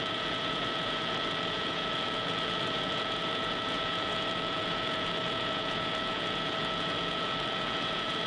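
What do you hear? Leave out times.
Helicopter's turbine engine and rotors running steadily in flight, heard from inside the cabin: a loud, even drone with a steady high whine over it.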